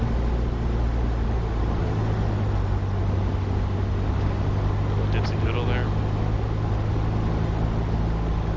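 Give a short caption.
A Cessna 172SP's four-cylinder Lycoming engine droning steadily in the cabin on final approach, its pitch shifting down and up a few times as power is adjusted.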